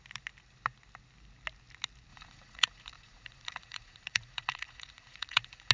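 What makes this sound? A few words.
rain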